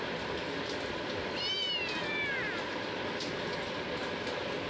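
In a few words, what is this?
kitten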